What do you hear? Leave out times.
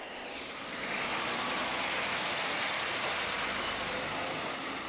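Heavy grab-hire tipper lorry with a loading crane driving past close by.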